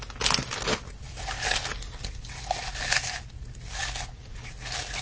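White shredded-paper filler rustling and crinkling in irregular handfuls as it is pushed by hand into a small clear jar ornament.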